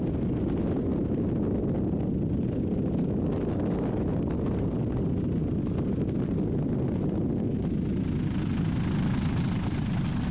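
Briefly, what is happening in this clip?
Helicopter in flight heard from inside the cabin: a loud, steady low rumble of rotor and engine with wind buffeting the microphone. A brighter rushing hiss swells a few times.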